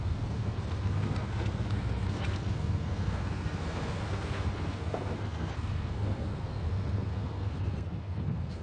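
Komatsu bulldozer's diesel engine running steadily, with a continuous rushing hiss over it.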